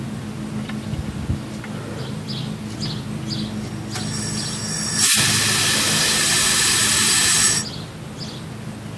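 Compressed air hissing through the smoke machine's air line and regulator as the flow is set low and judged by ear. The hiss is faint at first. A sharp click comes about five seconds in, followed by a louder steady hiss for about two and a half seconds that cuts off suddenly.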